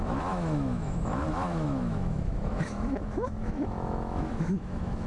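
Single-cylinder motorcycle engine of a TVS Apache RR 310 revved hard twice in quick succession, the pitch climbing and dropping each time, then running on steadily while riding. Revving like this with the clutch slipped risks burning the clutch plate again.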